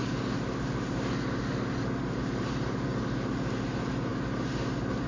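Steady low hum over a soft even hiss, unchanging throughout: room tone with a constant electrical or appliance hum.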